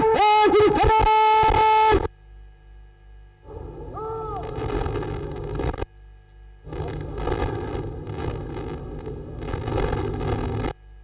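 A parade commander's drawn-out shouted word of command, one long held call with a few dips in pitch, carried over the public-address system. Later come two stretches of open-air noise, the first holding a shorter rising-and-falling call.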